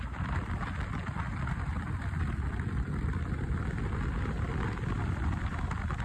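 Yamaha R15 single-cylinder sport motorcycle running at speed, its engine note buried in heavy, steady wind rush.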